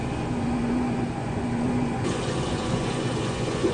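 Potato slices with a little sprinkled water cooking in a covered frying pan: a faint, steady sizzle and bubbling under the steel lid. A light click near the end as the lid's knob is gripped.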